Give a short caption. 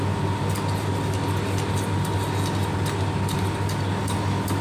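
Table knife run around the inside edge of a steel pan to loosen a steamed bread pudding.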